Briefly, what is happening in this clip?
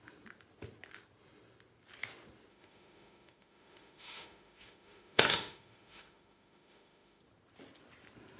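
Objects being handled: scattered light clicks and knocks.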